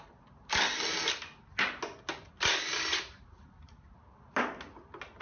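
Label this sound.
cordless drill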